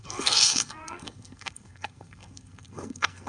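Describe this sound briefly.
A border collie licking her newborn puppy.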